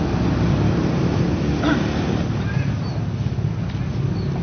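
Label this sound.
vehicle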